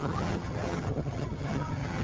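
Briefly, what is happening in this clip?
Loud, steady rush of water from the Fountains of Bellagio's jets spraying up and falling back into the lake, with wind buffeting the microphone. Onlookers' voices chatter over it.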